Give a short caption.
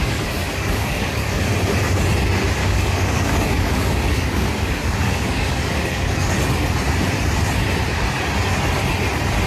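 Freight train hopper cars rolling past at close range: a steady rumble of steel wheels on the rails, with occasional clacks as the wheels cross rail joints.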